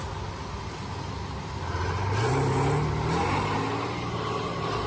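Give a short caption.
Heavy diesel engine of a large wheeled tractor labouring in mud. It runs under load.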